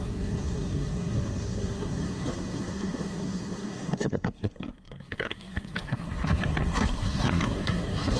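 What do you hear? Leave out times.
A boat motor hums steadily and low, with wind on the microphone and scattered sharp clicks of rod and reel.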